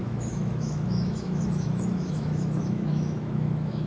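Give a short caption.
Small birds chirping in many short, high calls over a steady low hum.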